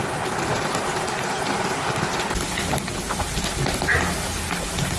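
Small fish braising in a thick, reducing sauce in a nonstick pan, with a steady sizzle and scattered sharp pops of bursting bubbles that come more often in the second half.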